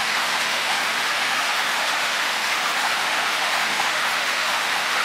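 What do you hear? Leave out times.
Steady rain falling in a forest: an even hiss with scattered sharp ticks of individual drops.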